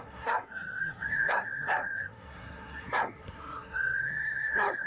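Xoloitzcuintli barking six short, sharp times, spread unevenly, over a person whistling a few wavering, warbling notes. The longest whistled note begins near the end. A low, steady rumble of rain and city runs underneath.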